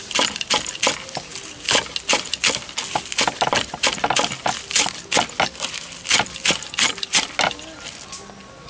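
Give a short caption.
Meat cleaver chopping spring onions on a wooden chopping block.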